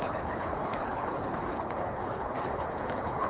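Steady rushing outdoor noise with faint shouts from young football players and a few light taps.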